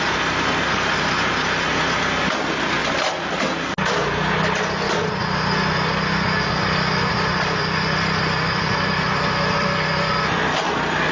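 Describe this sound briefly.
Small petrol engine of a log splitter running steadily.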